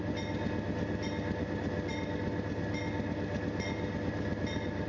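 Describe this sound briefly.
GE AC4400CW diesel locomotives' 16-cylinder turbocharged engines working hard under a heavy train.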